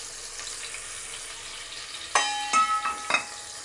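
Chopped onions sizzling in hot oil in an aluminium pot, a steady high hiss. A little past the middle, a handful of sharp metal clanks with a ringing tone, metal striking the pot.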